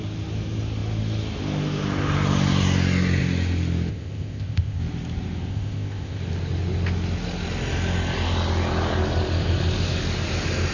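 Motor vehicles passing on a mountain road. A steady engine hum rises in pitch and swells as one vehicle goes by about two seconds in, fades, then swells again as another passes around nine seconds in.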